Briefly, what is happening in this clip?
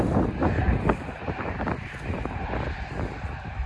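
Wind buffeting the microphone with a low rumble, with scattered irregular crunches and rustles of footsteps through dry grass.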